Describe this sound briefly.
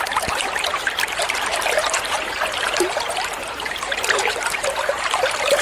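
Dental saliva ejector running, sucking up water and saliva: a steady, crackly slurp of air and liquid.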